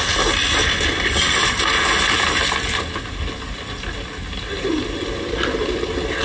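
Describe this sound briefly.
A film soundtrack heard through laptop speakers.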